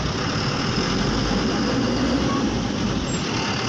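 Bus engine running steadily with road noise, heard from inside the cab.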